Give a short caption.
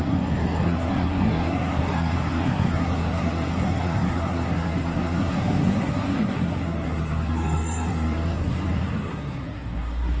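Caterpillar 140K motor grader's diesel engine running under load as its blade spreads cold-mix asphalt.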